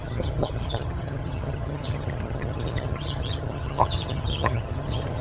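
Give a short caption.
A small dog gnawing a raw pork bone, its teeth giving a few soft, scattered clicks, against faint birdsong chirping throughout.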